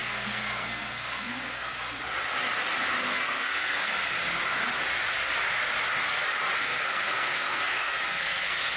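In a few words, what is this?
frying sausage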